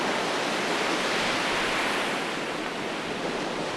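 Steady rush of ocean surf, swelling a little about one and a half seconds in.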